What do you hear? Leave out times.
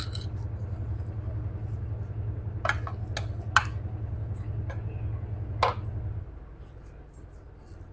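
Plastic spoon and potato masher clinking and scraping against a stainless steel pot while mashed potato is mixed with flour.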